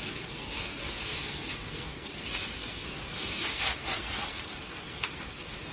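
Clear plastic bag crinkling in short bursts as a hand rummages inside it, over a steady low outdoor rumble.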